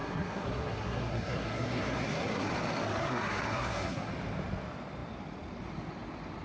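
Transit-style school bus driving past and away. Its engine and road noise build to their loudest about two and a half to three and a half seconds in, then fade.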